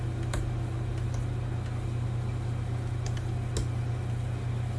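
Steady low electrical-sounding hum, with a few faint clicks about half a second, a second and a half, and nearly four seconds in.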